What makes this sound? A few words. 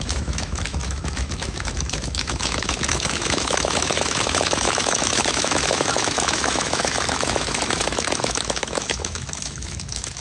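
crackling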